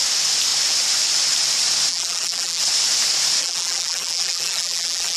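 Heavy rain pouring down steadily, a dense, even hiss with no breaks.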